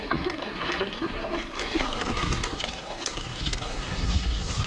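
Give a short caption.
Mountain bike riding down a dirt forest trail: tyres rumbling over dirt and stones, with many sharp clicks and rattles from the bike and wind buffeting the microphone.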